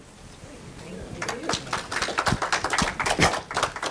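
Audience applauding in a small lecture room, a smattering of claps that builds into steady clapping from about one and a half seconds in.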